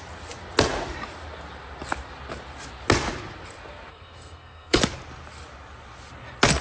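An axe striking a big wooden stump, splitting firewood off its edge: five sharp chopping blows, roughly one every two seconds, the last one lighter.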